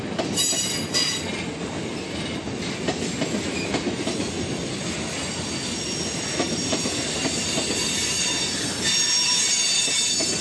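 Freight train cars rolling past close by: a steady rumble and clatter of steel wheels on the rails, with a thin, high-pitched wheel squeal briefly about a second in and again near the end.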